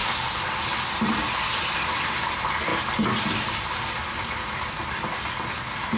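Hot oil sizzling steadily as it is ladled over a whole starch-coated fish deep-frying in a pan, with a few soft knocks.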